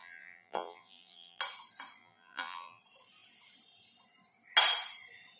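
A spoon scraping and clinking against a ceramic bowl as chopped vegetables are stirred, in several irregular strokes, the loudest about four and a half seconds in.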